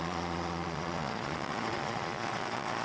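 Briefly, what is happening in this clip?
Volvo BM L150 wheel loader's diesel engine running steadily as it drives with a grapple load of logs.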